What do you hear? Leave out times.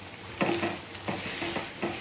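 Metal spoon stirring thick gram-flour batter in a metal kadhai.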